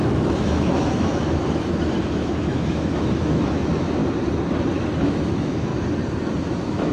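Keihan 600 series two-car electric train running toward the listener, a steady low rolling noise of wheels and motors on the rails.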